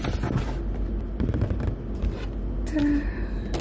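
Paper shopping bag and the non-woven dust bag inside it rustling and crinkling as they are handled, in irregular crackles. A short squeak-like tone comes about three seconds in.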